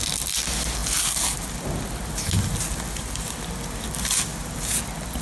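Bananas being peeled by hand: faint tearing of the peels in several short strokes, with a light tap about half a second in and another about two and a half seconds in.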